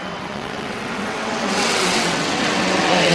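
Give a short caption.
Vintage production sports cars with engines under two litres racing past, several engines revving and changing pitch through the gears.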